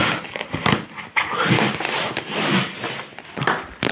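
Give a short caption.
Phone-microphone handling noise: soft rustling of cloth and fabric in short irregular bursts, with a few sharp clicks.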